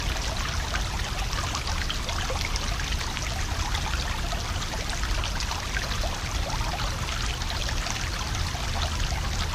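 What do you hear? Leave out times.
Small, shallow brook bubbling and trickling over stones: a steady babble of water, full of tiny splashes and ticks, over a steady low rumble.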